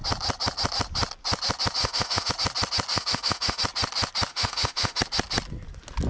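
Airsoft electric gun firing full-auto in one long, even string of rapid shots that stops about five and a half seconds in.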